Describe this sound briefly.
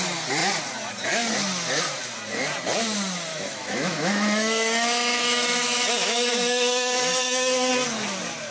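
Tuned two-stroke racing scooter engines being revved hard, over and over.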